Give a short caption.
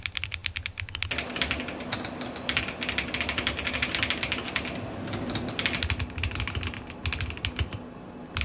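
Typing on a KBDcraft Adam mechanical keyboard with lubed linear switches (Switch S² Engine), double-shot keycaps and a case built from Lego bricks. It begins with a few separate clicks.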